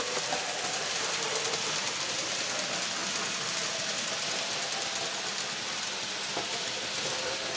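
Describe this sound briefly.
N gauge model trains running on the layout: a steady whirr of small electric motors and wheels on rail.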